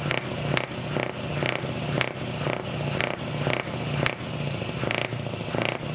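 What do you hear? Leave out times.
Scania V8 truck engine with an open exhaust pipe running.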